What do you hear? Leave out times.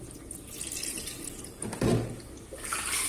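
A few hard knocks.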